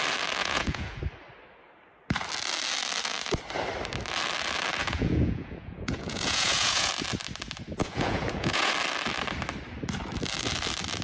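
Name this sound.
fireworks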